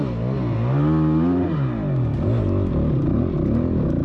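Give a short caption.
2006 Yamaha WR450F's single-cylinder four-stroke engine running, revved in repeated short throttle bursts, about a dozen rises and falls in pitch, with steady low running in between.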